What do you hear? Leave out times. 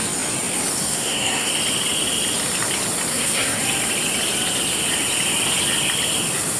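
Insects chirring: a steady high-pitched trill.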